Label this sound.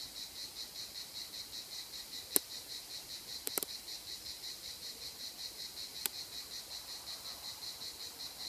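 insect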